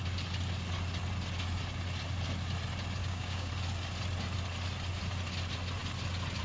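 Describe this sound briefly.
Engine of a corn harvesting machine running steadily as it cuts standing corn, a constant low hum with machinery clatter over it.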